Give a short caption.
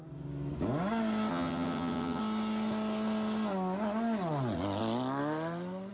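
Rally2 cars' 1.6-litre turbocharged four-cylinder engines at a stage start.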